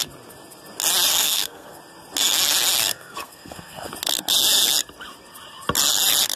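Insects calling in repeated buzzing bursts, each well under a second long, about five of them with a second or so of fainter hiss between.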